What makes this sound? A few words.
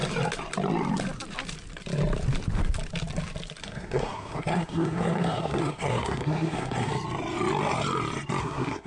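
leopard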